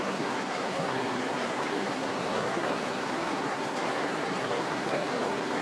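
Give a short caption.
Mountain stream rushing over rocks and a small cascade, a steady close hiss of running water.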